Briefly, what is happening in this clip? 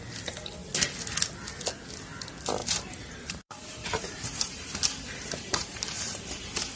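Hand squishing and rubbing wet masala paste onto whole fish in a steel plate: irregular squelches and smacking clicks.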